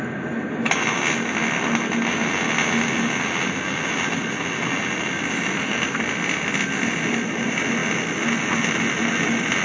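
MIG welding arc on steel, a steady crackling hiss that starts suddenly about half a second in and cuts off near the end as the trigger is released.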